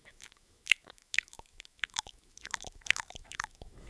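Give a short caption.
Cupped mouth sounds close into a microphone: quick, irregular clicks and pops made by the mouth, with a hand cupped around it, and a few low bumps.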